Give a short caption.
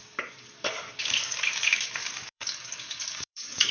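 Paneer pakoras in besan batter deep-frying in hot oil in a kadhai.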